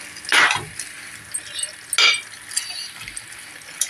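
Metal spoon stirring a thick vegetable curry in an aluminium pot: two short scrapes against the pot, about a second and a half apart.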